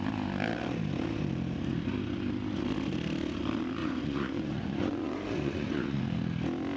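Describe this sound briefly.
Husqvarna FX350's single-cylinder four-stroke engine running while the bike is ridden, its pitch rising and falling as the throttle changes.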